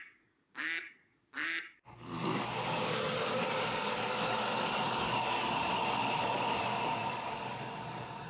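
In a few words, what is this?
animal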